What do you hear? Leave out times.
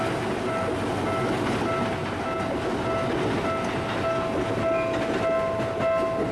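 Japanese level-crossing alarm ringing in a fast repeating chime as a Seibu 10000 series electric train rumbles past, its wheels clacking over the rail joints.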